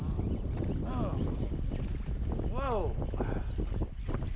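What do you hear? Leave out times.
Strong wind buffeting the action camera's microphone as a steady rumble, with waves slapping against the plastic kayak hull in scattered short knocks.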